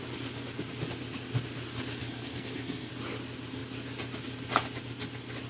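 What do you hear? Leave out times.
A steady low electrical hum in the room, with intermittent soft scratchy strokes and light knocks of a stiff flat brush being scrubbed dry over a sculpted rock base.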